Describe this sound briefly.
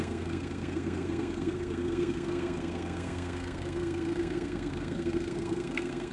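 Vibrating plate compactor's small engine running steadily, the plate vibrating against fresh asphalt with a constant hum.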